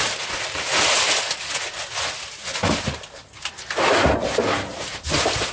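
Plastic wrapping crinkling and rustling as it is handled and pulled, with a couple of short soft knocks in the middle.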